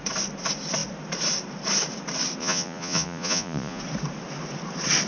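Stiff-bristled hand brush scrubbing corrosion off a car battery's terminal clamp and tray in quick scratchy strokes, about two or three a second, pausing briefly near the end before one last stroke.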